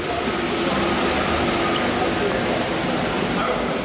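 Busy city street ambience: a steady wash of traffic noise and the voices of passers-by.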